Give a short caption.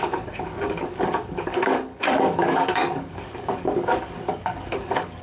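A run of sharp plastic knocks and clatter.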